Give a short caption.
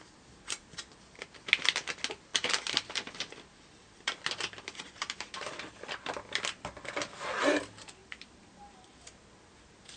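Packaging being opened and handled: irregular crinkling and rustling of plastic wrap, with scattered clicks and taps of box parts and contents.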